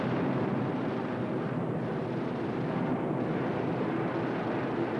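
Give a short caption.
Propeller aircraft engines droning steadily.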